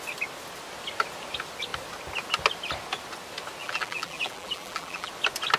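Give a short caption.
Young hens clucking and peeping softly while feeding, with many sharp irregular clicks as their beaks peck at food in a plastic tray made from an old fridge door shelf.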